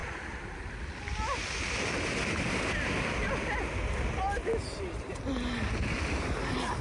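Sea surf washing and breaking on a pebble shore close to the microphone, in uneven surges, with wind buffeting the microphone.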